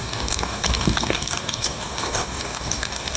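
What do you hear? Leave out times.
Dog eating turkey meat from a wooden bowl, picked up by a microphone right next to it: irregular wet chewing and biting clicks with teeth and tongue knocking on the bowl.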